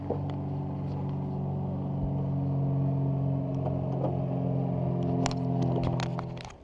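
Boat motor running steadily, shut off abruptly near the end, with a few sharp clicks just before it stops.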